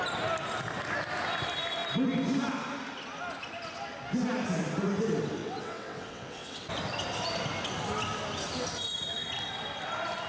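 Live game sound from an indoor basketball court: voices of players and spectators talking and calling out, with two louder shouts about one and a half and four seconds in, over a basketball bouncing on the hardwood floor.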